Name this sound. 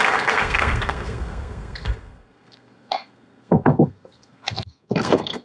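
applause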